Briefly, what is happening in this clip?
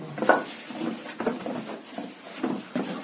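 Footsteps climbing stone stairs in a narrow stairwell.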